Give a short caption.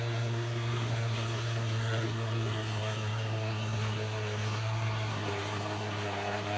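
Ford tractor's diesel engine held at high, steady revs under heavy load, dragging a weight-transfer sledge in a tractor pull.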